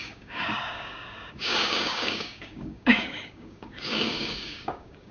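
A woman sniffing hard through her nose four times, drawing up a dose of decongestant nasal spray into a blocked nose.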